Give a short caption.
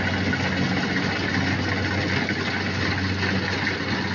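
Tracked rice combine harvester's engine running steadily as the machine cuts rice, with a low, pulsing drone.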